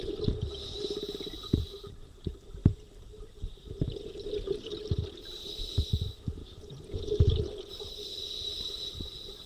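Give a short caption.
Scuba regulator breathing underwater.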